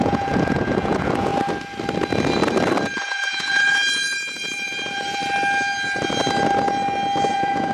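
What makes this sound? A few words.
warning siren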